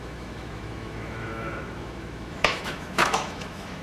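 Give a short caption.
Dairy cows mooing in a barn.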